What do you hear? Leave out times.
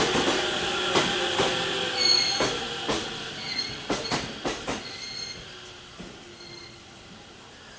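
Electric commuter train running past and pulling away, its wheels clattering over rail joints with a falling tone as the sound fades into the distance.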